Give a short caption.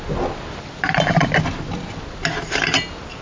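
Scattered clicks and knocks.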